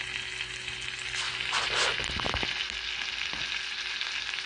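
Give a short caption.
Salmon fillets frying in butter in a pan, a steady sizzle.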